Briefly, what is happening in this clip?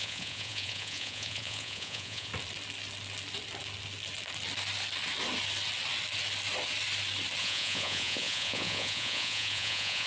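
Spice paste sizzling in hot oil in a nonstick wok, stirred and scraped with a spatula in short strokes, as the paste is fried until cooked.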